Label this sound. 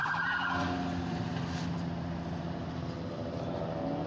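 police siren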